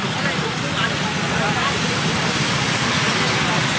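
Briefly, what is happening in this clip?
Busy street ambience: several people talking at once over vehicle engines running steadily, with motorbikes close by.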